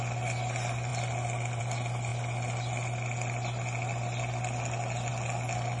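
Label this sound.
aquarium pump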